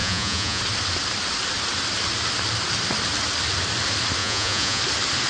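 Steady rushing hiss of a creek cascading down a steep solid-rock cliff face in thin streams, a roadside waterfall.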